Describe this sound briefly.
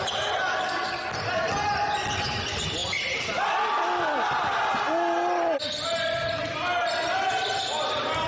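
Live game sound in a gymnasium: a basketball bouncing on the hardwood court, with players' voices echoing in the hall.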